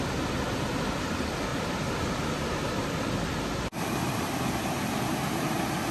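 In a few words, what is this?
rushing water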